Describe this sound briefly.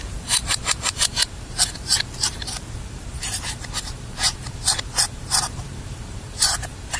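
Sharp clicks and short scratches of a thin metal pick digging and scraping pressed powder blush out of a plastic makeup compact.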